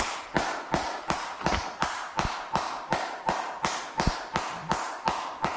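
Sharp, evenly spaced hand claps, just under three a second, kept up steadily as a warning to brown bears that people are on the trail.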